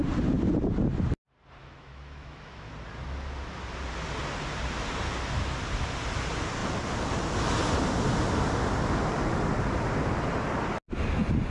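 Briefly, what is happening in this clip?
Small waves breaking and washing up a sandy beach, with wind buffeting the microphone.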